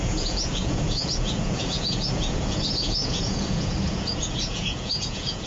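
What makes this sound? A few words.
bird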